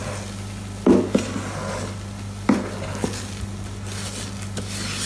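A spatula scraping chocolate sponge-cake batter out of a mixing bowl into a metal cake tin, with a few soft knocks of the utensils against the tin, the loudest about a second in, and a soft scraping near the end.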